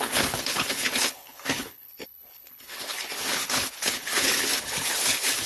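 Brown kraft packing paper being crumpled and pulled out of a cardboard box, a dense crinkling rustle, with a short break about two seconds in.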